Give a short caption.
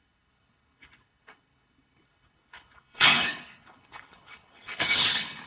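Bent steel tube scrolls being set down on a concrete floor, clinking and clattering against the floor and each other in a handful of sharp metallic knocks.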